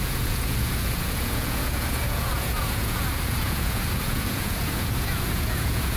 Sec., Keelung Rd., Xinyi Dist., Taipei City - Traffic noise